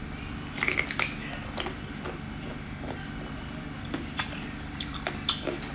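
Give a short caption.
A person eating seafood from a glass bowl of chili oil, with no talking.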